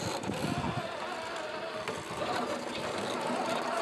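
Axial SCX6 rock crawler's electric motor and geared drivetrain whining as it crawls, the pitch wavering up and down with the throttle. A couple of sharp clicks sound about half a second and two seconds in.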